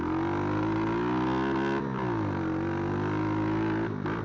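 110 cc mini quad's engine running under throttle, its pitch holding high, dropping about two seconds in and holding lower, then breaking up near the end.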